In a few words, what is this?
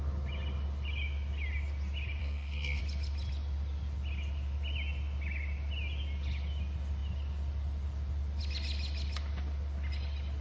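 bird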